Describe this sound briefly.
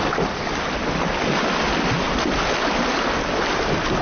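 Shallow river water rushing over riffles and splashing against a canoe's hull as it runs downstream, with many small sharp splashes.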